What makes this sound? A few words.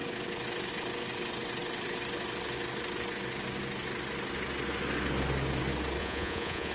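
car engine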